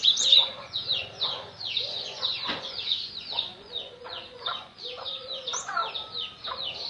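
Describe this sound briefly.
Cinereous tit (gelatik batu) calling.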